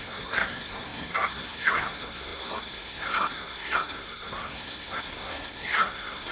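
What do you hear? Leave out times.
Outdoor night chorus.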